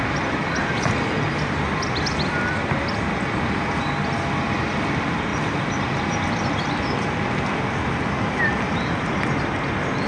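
Outdoor street ambience: a steady low rumble of distant traffic with a few short bird chirps over it.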